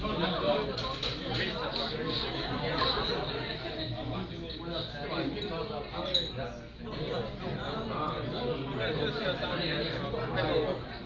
Bonghwang-dong, Gimhae-si - At the restaurant
At the restaurant, Many Asia artists are drink and chat
17 December 2014, 21:50